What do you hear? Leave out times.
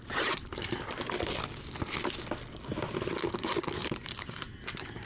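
Trading-card box and foil-wrapped packs being opened and handled: crinkling and tearing of wrapper, with scattered light clicks of cardboard and packs set down.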